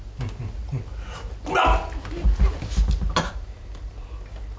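One short, loud cry about two seconds in, followed by a few softer short sounds, with light clicks of chopsticks against a small cup.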